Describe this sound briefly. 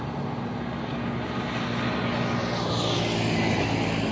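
Roadside motor traffic: a steady engine hum.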